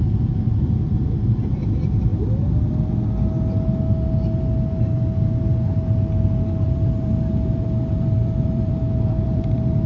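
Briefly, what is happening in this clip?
Steady low roar of a Boeing 777-300ER's GE90 engines and rushing air, heard inside the cabin during the climb after takeoff.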